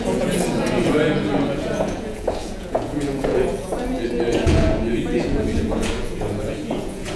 Centre, Ottignies-Louvain-la-Neuve, Belgique - The station
In the train station main corridor, people are discussing early in the morning. Everybody is weary !